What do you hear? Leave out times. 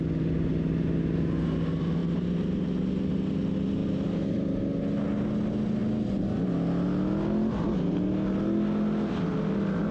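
Sport motorcycle engine accelerating.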